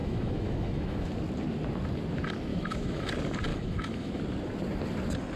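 Strong storm wind buffeting the microphone, a steady low rumble, with a few short, sharp higher sounds around the middle.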